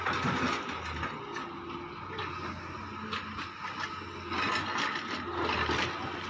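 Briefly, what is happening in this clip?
Doosan DX140 excavator's diesel engine running steadily under load while its steel bucket scrapes and crunches through soil in several bursts, digging a trench.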